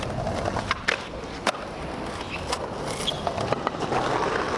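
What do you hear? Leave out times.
Skateboard rolling over hexagonal paving stones: a steady rumble from the wheels, with many scattered sharp clicks and knocks.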